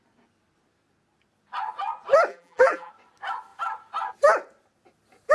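Dog barks: a quick run of about eight sharp, loud barks beginning about two seconds in, with one more near the end.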